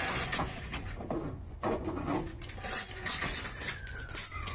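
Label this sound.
chain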